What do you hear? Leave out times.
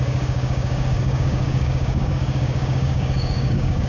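A motor vehicle engine running steadily at a low hum.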